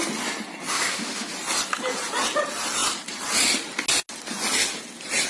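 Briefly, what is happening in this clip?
Hand brooms sweeping dirt, leaves and litter on a rough lane, in repeated scraping strokes.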